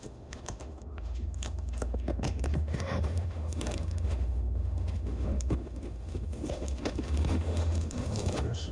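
Packing tape being torn and pulled off a cardboard shipping box, with crinkling and a run of sharp clicks and snaps as the box is handled. The two loudest snaps come near the end, over a steady low rumble that starts about a second in.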